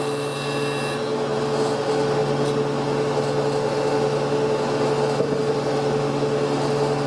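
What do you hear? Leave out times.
Homemade jointer spinning up and running with a steady hum and tone. A board is fed across the cutterhead in passes.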